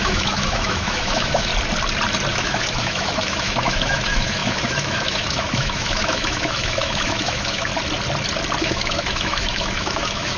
Freyburg Square, Chancery Street - Fountain Pumps